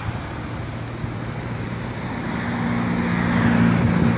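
Engine of a motor vehicle running nearby over steady outdoor background noise, with a low hum coming in about halfway through and growing louder.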